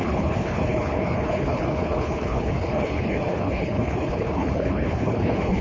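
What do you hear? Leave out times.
Jet engines of a taxiing Airbus A321neo.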